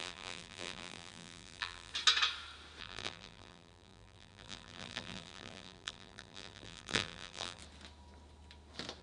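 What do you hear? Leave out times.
Compressed-air paint spray gun hissing in several long bursts with short breaks between trigger pulls.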